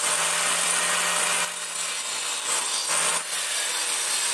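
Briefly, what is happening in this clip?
Electric saw mounted in a homemade wooden saw bench, running and cutting strips of wood.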